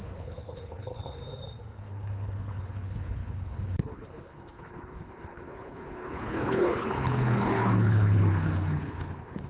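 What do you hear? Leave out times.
A car accelerating hard.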